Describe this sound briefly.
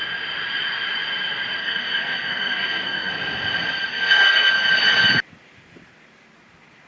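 B-2 Spirit's General Electric F118 turbofan engines whining steadily with several high tones while the bomber is on the runway.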